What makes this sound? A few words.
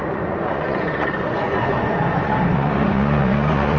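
background noise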